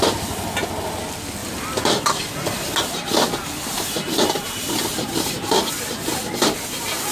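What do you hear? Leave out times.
Metal wok ladle and spatula clanking and scraping against a wok while rice noodles are stir-fried, over a steady sizzle.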